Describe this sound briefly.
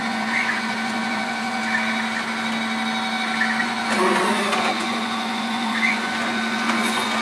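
Eufy Clean X9 Pro robot vacuum cleaner running.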